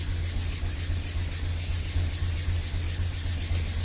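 Palm of a bare hand rubbing briskly up and down a 30-degree red latigo leather razor strop in quick, even strokes, warming the leather before stropping.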